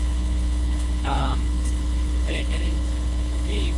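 Steady low electrical mains hum, with a few faint snatches of voice a little after a second in and twice more later.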